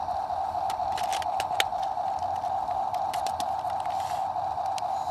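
Small electric motors of a remote-control toy excavator whining steadily, with scattered light clicks and one sharper click about one and a half seconds in.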